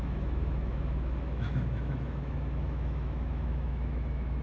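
Steady low rumble of running machinery with a constant low hum, and a faint click a little under two seconds in.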